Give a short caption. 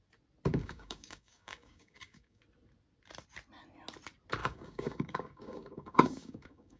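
Paper and cardboard packaging being handled: the card sleeve slid out of a MacBook box's moulded inner tray, with rustling, scraping and light knocks.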